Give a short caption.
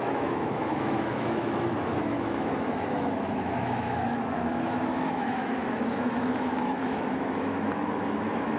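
Sport trucks racing on a short oval track, several engines running together in a continuous, fairly steady sound.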